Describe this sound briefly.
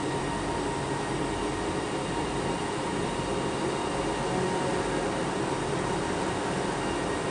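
Steady hum and hiss inside a stationary ART Mark III metro car with its doors open, carrying a faint steady whine from the car's ventilation and onboard equipment.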